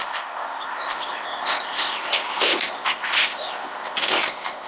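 Safety box cutter slicing through the packing tape along the top seam of a cardboard box: a run of short scraping strokes and clicks, the loudest about two and a half and four and a half seconds in.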